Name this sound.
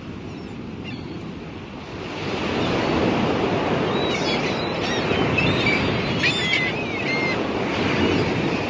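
ocean waves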